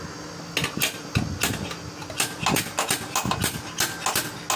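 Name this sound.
clicking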